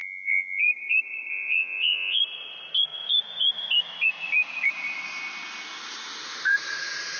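A whistled tune of about fourteen short, high notes that climb step by step in pitch and then step back down. One lower note comes near the end, over a faint hiss that slowly grows.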